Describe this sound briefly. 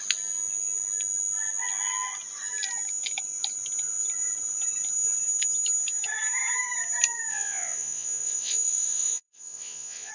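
Roosters crowing again and again, about eight drawn-out crows with pauses between them.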